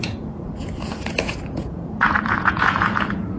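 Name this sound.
rustling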